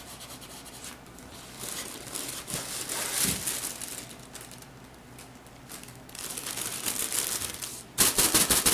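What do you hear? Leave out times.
Crinkly vinyl cat tunnel rustling in bursts as a hand shakes it and scrapes at its fabric.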